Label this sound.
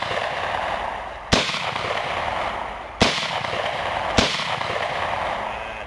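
pistol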